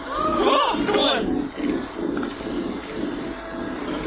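A man exclaiming "oh my god" in a drawn-out voice that swoops up and down in pitch, about a second in, over quieter talk from a playing video.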